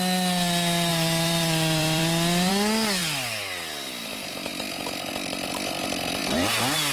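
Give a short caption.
Husqvarna 576 XP chainsaw, a 73.5 cc two-stroke, bucking dry acacia logs into firewood rounds. Four cuts in a row: the engine pitch sags under load through each cut and rises back to full revs as the chain breaks through.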